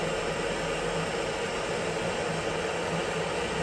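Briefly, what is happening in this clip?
Gas torch burning with a steady, unbroken rushing noise, heating the copper boiler parts for silver soldering.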